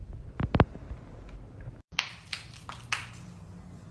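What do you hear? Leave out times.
A few scattered faint clicks.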